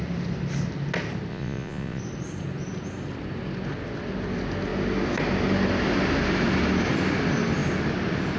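A steady low rumble of background noise, with two sharp single clicks: one about a second in, the other about four seconds later.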